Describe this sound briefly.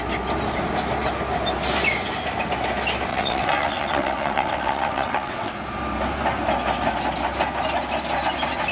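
Bulldozer's diesel engine running steadily.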